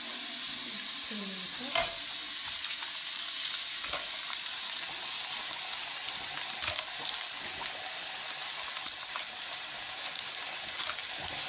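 Hot water running steadily from a bathroom faucet into a sink, splashing over a plastic tray of frozen cubes held in the stream, with a few light clicks and taps from the tray being handled.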